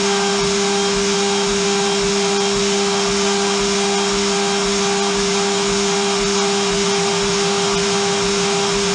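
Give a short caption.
CNC mill spindle whining steadily as a PVD-coated ball end mill makes a finishing pass over a hardened 20CV steel knife blade bevel, with a constant hiss from the air blast on the cutter.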